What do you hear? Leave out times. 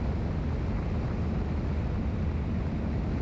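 Cessna 172 in steady flight heard from a wing-mounted camera: an unchanging drone of engine and propeller under a rush of wind noise.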